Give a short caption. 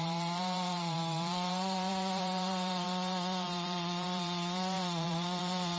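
Ported Stihl MS461 two-stroke chainsaw with a 36-inch bar and semi-chisel chain cutting through a large cypress log under load, its engine running steadily.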